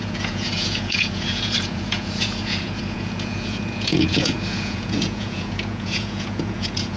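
Plastic parts of a hair dryer's handle housing clicking and knocking as its switch button and wiring are fitted in by hand. A few faint clicks come early, then a louder pair of clicks a little past the middle, over a faint steady hum.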